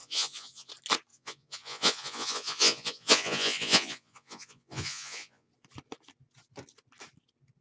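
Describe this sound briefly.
Hockey trading cards being handled and shuffled by hand: rustling and crinkling of card stock in two stretches.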